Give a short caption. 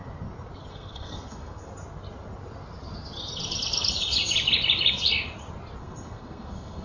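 Birds chirping.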